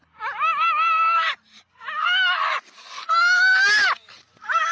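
Husky-type dog yowling in four drawn-out, wavering, high-pitched cries, each up to about a second long with short gaps between them: agitated, protesting vocalising.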